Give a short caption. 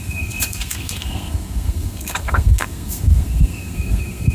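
Birds calling with thin held whistles and quick falling chirps, over a low, irregular rumble of wind on the microphone and scattered sharp clicks.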